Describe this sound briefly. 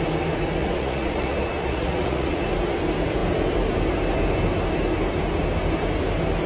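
SASE PDG-5000 planetary diamond floor grinder running steadily as it grinds a concrete floor, an even, continuous machine noise with a faint high whine.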